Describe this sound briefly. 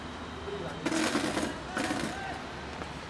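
Football players' shouts and calls across the pitch.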